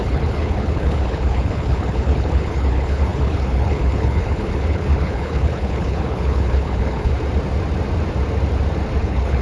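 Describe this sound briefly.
Steady cockpit noise of a parked Boeing 767-400: a low rumble and rush of air from the flight deck's air-conditioning and ventilation, with a faint steady hum.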